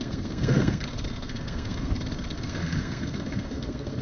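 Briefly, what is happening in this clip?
Small boat outboard motor running steadily at low speed, a fast even pulse of firing strokes, steered by its tiller.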